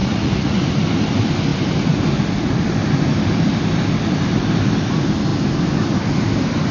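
Waterfall pouring into a rock pool: a steady, unbroken rush of falling water, deepest in its low range.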